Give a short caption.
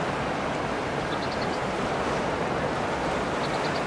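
Steady rush of wind and water.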